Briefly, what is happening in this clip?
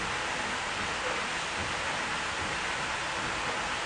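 Escalator running as it carries the rider up: a steady mechanical hum and rumble.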